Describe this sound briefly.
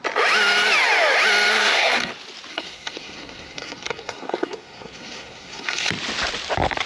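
Chainsaw cutting through a walnut limb in two short loud bursts.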